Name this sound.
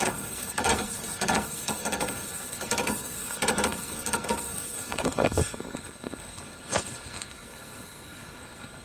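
hamster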